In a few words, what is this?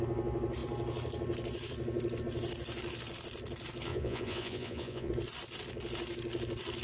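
plastic bag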